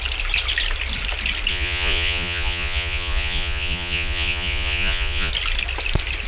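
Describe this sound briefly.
Steady, fine crackling patter of wet snow and meltwater dripping, with a handful of sharp isolated clicks scattered through.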